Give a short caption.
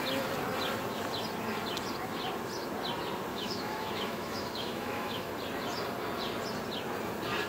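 Honeybees buzzing faintly around the hive entrances.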